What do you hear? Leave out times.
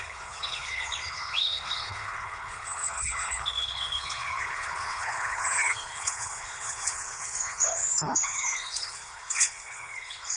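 Birdsong.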